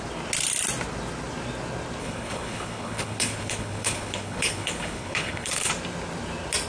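Click-type torque wrench ratcheting on a connecting rod cap bolt in one short burst near the start, then a string of single sharp clicks through the second half. The bolts are being brought to stage one torque on a Ford 4.0 OHV short block.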